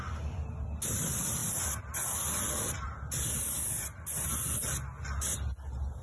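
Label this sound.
paint sprayer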